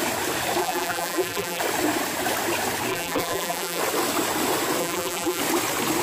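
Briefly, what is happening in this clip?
Low, steady rush of flowing water in a channel, with faint steady high-pitched tones above it.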